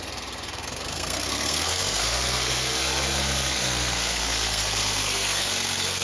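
Diesel tractor engine running hard, revving up and getting louder about one and a half seconds in, then holding at the higher speed.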